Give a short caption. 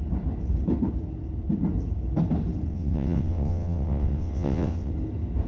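Electric commuter train running at speed, heard from the front of the leading car.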